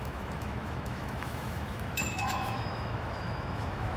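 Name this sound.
metal clink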